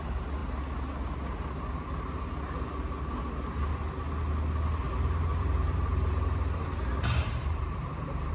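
Swaraj 855 tractor's diesel engine running steadily, with a brief hiss about seven seconds in.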